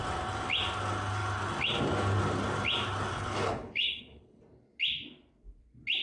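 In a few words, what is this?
fire alarm sounder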